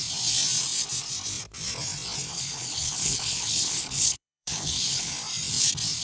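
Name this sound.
marker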